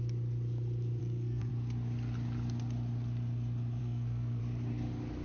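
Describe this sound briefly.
Timberwolf TW160PH wood chipper running steadily with a low engine hum.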